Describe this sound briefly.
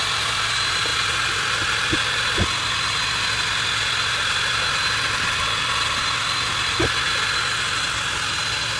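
Creality Falcon2 22W diode laser engraver cutting 6 mm plywood: a steady whirring hiss with a high, even whine and a few faint ticks.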